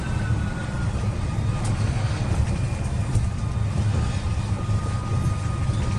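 Karosa B961 articulated city bus driving, heard from inside: its diesel engine drones steadily under road and cabin noise, with a faint whine above it.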